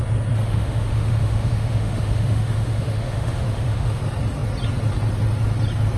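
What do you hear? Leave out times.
Ford Super Duty rescue truck's engine running with a steady low rumble as the truck rolls slowly forward; no siren sounds.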